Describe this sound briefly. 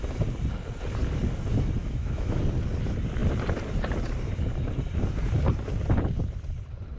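Wind buffeting a GoPro's microphone as a mountain bike rolls down a dirt singletrack, mixed with tyre rumble and short knocks and rattles from the bike over bumps.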